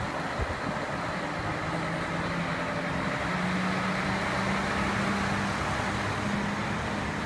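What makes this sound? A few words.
truck engine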